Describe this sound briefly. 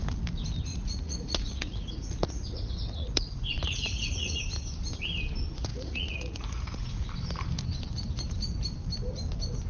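Birds chirping in short bursts over a low steady rumble and scattered crackles from a tiny wood fire.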